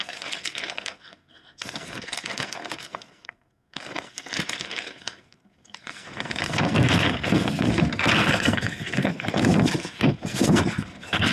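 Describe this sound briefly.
Crinkling and crackling in irregular bursts, like something being crumpled.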